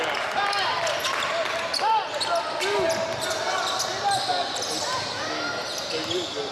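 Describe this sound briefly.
Basketball game in an echoing gym: the ball bouncing on the hardwood court, sneakers squeaking, and players and onlookers calling out.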